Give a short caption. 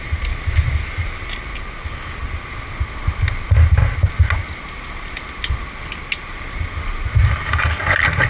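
Climbing rope and gear being handled close to the microphone: irregular rustling, light clicks and dull knocks.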